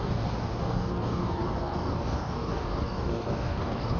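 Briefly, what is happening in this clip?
Gyrocopter engine and propeller running loudly over a rush of wind, heard from on board during a roll down the runway. The engine note eases slowly lower.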